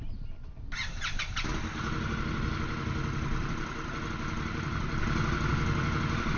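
A 2021 Indian Scout Bobber's liquid-cooled V-twin, on its stock exhaust, is started about half a second in. It cranks briefly, catches, and settles into a steady idle.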